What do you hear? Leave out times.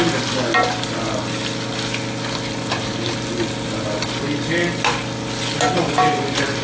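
Ground pork and onions sautéing with a steady sizzle in a hot pot while a wooden spoon stirs and breaks up the meat. Scattered knocks of the spoon against the pot run through it.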